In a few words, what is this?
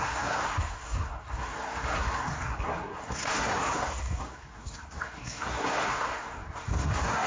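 sea waves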